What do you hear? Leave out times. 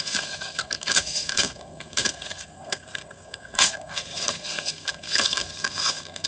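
Close-up handling noises of thick slime and plastic: sticky slime sheets peeling and crackling, with scattered sharp clicks and taps of small plastic pieces and containers. A faint steady high whine runs underneath.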